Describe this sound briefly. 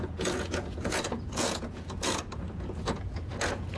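Hand ratchet clicking in short, uneven runs as it backs out a bolt from the fender liner under the truck's front bumper.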